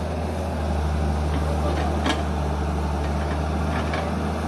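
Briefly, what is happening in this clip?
Caterpillar 120 hydraulic excavator's diesel engine running steadily as it digs.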